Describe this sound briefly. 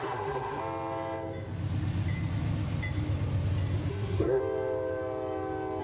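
Diesel freight locomotive's multi-chime air horn sounding two long blasts.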